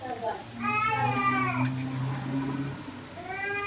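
Cat meowing: a long drawn-out meow about a second in, then a shorter, rising one near the end.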